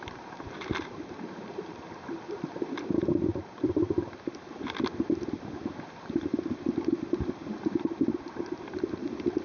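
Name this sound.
water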